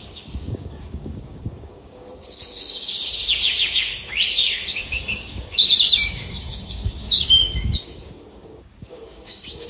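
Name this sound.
bird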